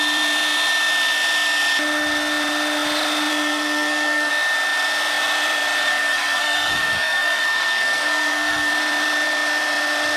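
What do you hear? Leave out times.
APEX AP2030 CNC wood router's spindle running with a steady high whine while its bit cuts and engraves a wood sheet, over a dense rushing cutting noise.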